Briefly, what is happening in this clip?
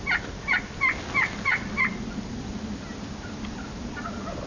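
Wild turkey yelping in two runs of about ten short, evenly spaced notes each.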